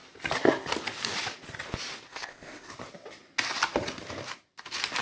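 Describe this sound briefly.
A cardboard shipping box and its paper contents being opened and handled by hand: cardboard flaps, tape and paper flyers crinkling and rustling in irregular bursts, with a few sharp clicks.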